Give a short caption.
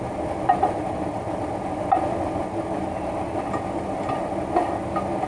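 A spatula scraping and knocking against a stainless steel frying pan as browned diced chicken is scraped out into a bowl: a handful of scattered light metallic clicks over a steady low background.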